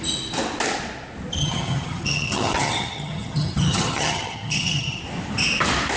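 Squash rally: the ball cracks off rackets and walls roughly once a second, with short high squeaks of shoes on the wooden court floor between the hits.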